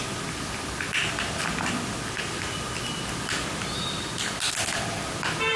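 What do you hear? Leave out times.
Thin plastic wrapping crinkling and crackling as it is peeled off a packet of earphones by hand: scattered sharp crackles and clicks.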